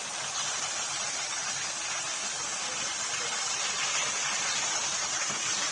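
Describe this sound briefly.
Chicken mince bubbling and sizzling in watery tomato liquid in a frying pan over high heat: a steady hiss as the liquid cooks off.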